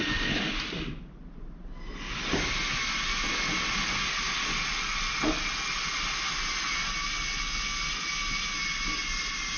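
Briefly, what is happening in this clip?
Lego Technic Liebherr 9800 excavator's Control+ electric motors whirring steadily with a few light whining tones.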